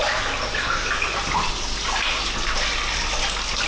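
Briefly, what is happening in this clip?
Kitchen tap running hard into a sink as raw chicken drumsticks are rinsed under it, with a few knocks of the meat and the basin being handled.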